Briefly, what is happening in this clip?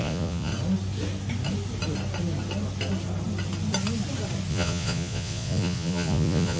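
Beef searing and sizzling steadily on a hot steel teppan griddle, with a metal spatula scraping and clicking against the griddle as it cuts and turns the meat.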